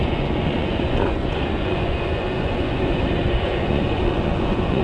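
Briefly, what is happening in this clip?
Dualtron Spider electric scooter cruising at speed on a paved path: a steady rush of wind over the chest-mounted camera's microphone mixed with tire and road rumble, unbroken and even in level.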